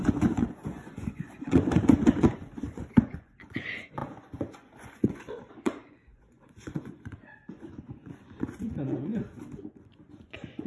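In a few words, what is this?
cardboard box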